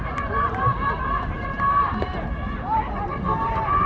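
Several voices calling out in long, drawn-out shouts over crowd chatter.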